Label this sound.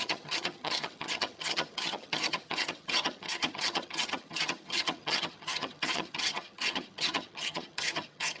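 ratchet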